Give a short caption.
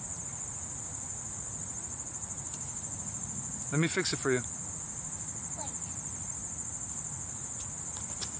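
Steady high-pitched insect chorus with a fine rapid pulse, running unbroken.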